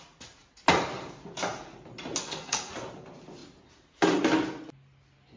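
Footsteps and knocking of carried things in an empty, echoing tiled room, with two loud bangs, one about a second in and one near the end, that ring on briefly.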